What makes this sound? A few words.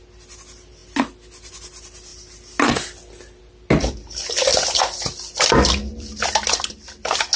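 mixing bowl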